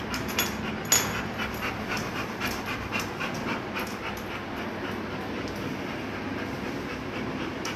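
A dog panting quickly, its breaths coming about three a second and fading out about halfway through, with one sharper click about a second in.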